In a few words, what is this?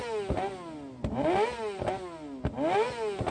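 motorcycle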